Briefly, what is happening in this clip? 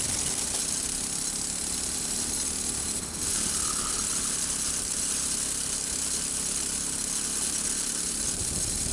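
Briggs & Stratton four-stroke kart engine running at racing load, its pitch rising and falling as the revs climb on the straights and drop into the corners, with wind hiss over the onboard camera.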